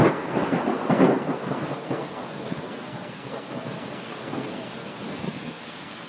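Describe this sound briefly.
Heavy rain falling steadily through a thunderstorm.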